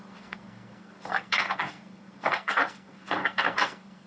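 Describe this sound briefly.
A wrench turning the steel clamping frame's bolts as the glued end-grain board is clamped up, in about a dozen short bursts of metallic clicking at uneven intervals. A faint steady hum runs underneath.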